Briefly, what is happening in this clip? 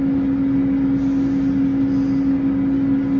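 A steady low machine hum, one held tone with a fainter overtone above it.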